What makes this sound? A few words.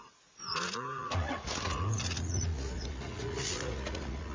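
car engine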